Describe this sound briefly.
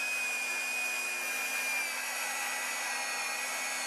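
Electric saw head on an RC Liebherr 956 model excavator cutting through a log: its motor whines, the pitch sagging and wavering under load over a steady rushing noise.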